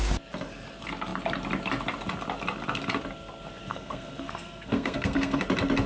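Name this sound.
glass jar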